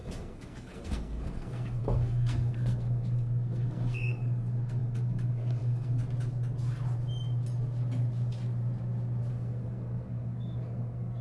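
Hotel elevator running: a steady low hum that drops away briefly near the start and comes back about one and a half seconds in, with scattered clicks and knocks from the cab.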